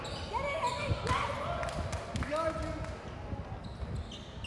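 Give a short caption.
Basketball bouncing on a hardwood gym floor during play, with sneaker squeaks and indistinct shouts from players in a large, echoing gym.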